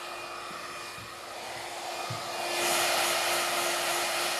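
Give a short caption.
iTeraCare handheld terahertz wand's fan blowing warm air, like a small hair dryer.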